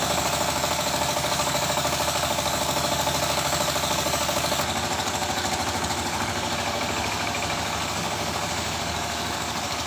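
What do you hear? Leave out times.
Vertical poultry-feed mixing machine running steadily.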